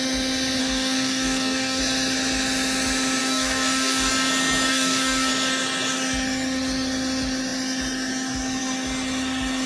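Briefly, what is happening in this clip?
Handheld electric heat gun blowing hot air over wet acrylic paint on a canvas, running at a steady whine with a rush of air.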